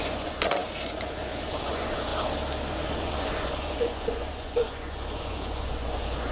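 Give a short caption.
Heavy rotator tow truck's engine running steadily while its steel winch cable is pulled out by hand.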